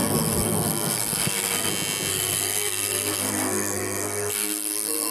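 Tattoo machine buzzing steadily with an electrical hum, then cutting off about four seconds in.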